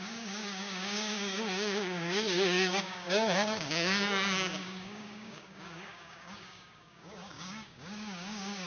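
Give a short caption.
Dirt bike engines revving hard and shifting through the gears as bikes ride the track, the pitch climbing and dropping again and again.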